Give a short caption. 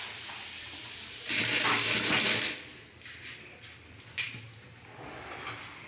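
Raw mutton pieces being handled on a steel tray and laid by hand into a steel cooking pot lined with potato slices, with scraping and clatter of the metal.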